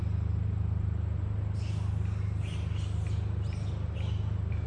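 A steady low engine-like hum runs throughout, with a run of short high chirps, likely birds, from about two to four seconds in.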